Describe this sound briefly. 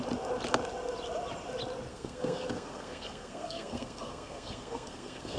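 Birds at a feeder: irregular pecking and tapping on the feeder, with short high chirps between the taps.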